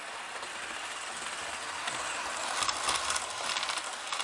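Model railway train running past close by: a steady electric motor and wheel whirr that swells to its loudest about three seconds in. A rattle of clicks from the wheels on the track comes around the loudest point and again near the end.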